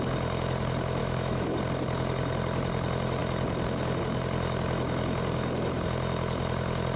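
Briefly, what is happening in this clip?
Nuffield tractor engine running steadily under way, heard from the driver's seat just behind its upright exhaust stack.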